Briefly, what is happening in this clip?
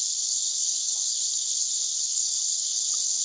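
Steady, high-pitched insect chorus, with a few light clicks and taps of split bamboo strips being laid crosswise on the ground to start a woven basket.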